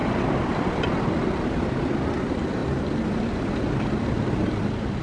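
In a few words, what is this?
rumble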